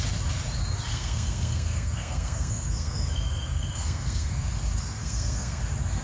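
Outdoor woodland ambience: a steady low rumble with a thin, steady high insect drone and a few short, faint bird chirps, plus a couple of faint clicks.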